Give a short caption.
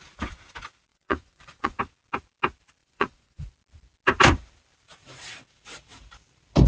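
A string of short light taps and clicks.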